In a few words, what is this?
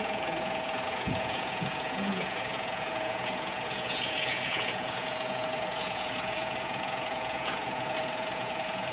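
toy cookware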